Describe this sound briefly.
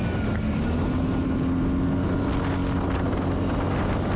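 Kawasaki Brute Force 750's V-twin engine pulling hard at speed, with wind rushing over the microphone.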